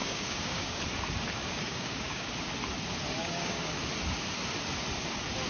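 Waterfall rushing: a steady, even roar of falling water. A faint short tone rises and falls about halfway through.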